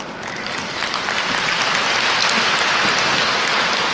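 Audience applauding, building up over the first two seconds and then holding steady.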